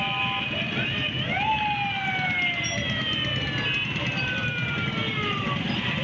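Busy street traffic and crowd noise, with engines and voices mixed together. Over it run several siren tones: steady ones at first, then about a second in one rises sharply and slides slowly down, with another sliding down soon after.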